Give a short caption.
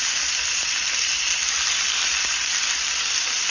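Bacon-wrapped sausages sizzling steadily in a frying pan, the bacon rendering its fat and browning.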